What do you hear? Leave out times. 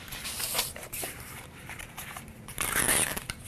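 Cut cardstock pieces being peeled off an adhesive cutting mat and pried loose with a spatula tool: small crackles, scrapes and paper rustling.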